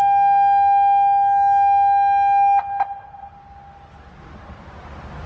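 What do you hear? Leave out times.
Genasys LRAD DS-60XL outdoor warning speaker array sounding the loud, steady, single-pitch alert tone of a monthly emergency warning system test.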